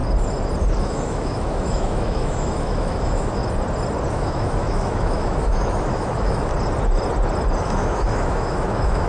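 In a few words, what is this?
crickets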